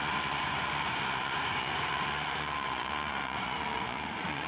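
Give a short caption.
Massey Ferguson tractors' Perkins diesel engines running hard, pulling a trailer loaded with sand.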